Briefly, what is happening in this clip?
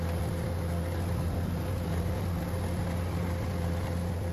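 Kubota DC105 rice combine harvester running steadily under load, its diesel engine and threshing machinery making a continuous low drone with a constant higher whine.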